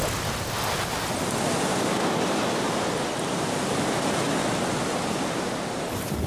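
Strong wind gusting, buffeting the microphone with an uneven low rumble under a steady rushing hiss.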